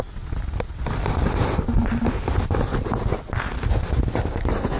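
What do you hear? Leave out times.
Footsteps crunching on dry soil and stubble, irregular sharp crackles and clicks, over a rough low rumble of wind buffeting the microphone.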